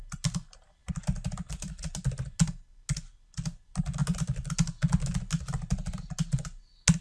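Typing on a computer keyboard: quick runs of keystrokes in three or four bursts with short pauses between them, and one sharper key strike near the end.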